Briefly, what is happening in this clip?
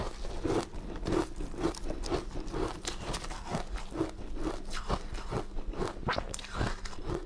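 Close-miked crunchy bites into frozen sweet food cubes.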